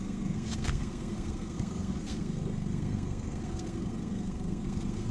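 Mercury outboard motor running steadily at low trolling speed, with a few light clicks from gear being handled.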